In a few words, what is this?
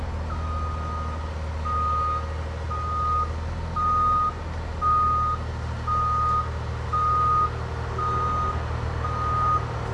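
backup alarm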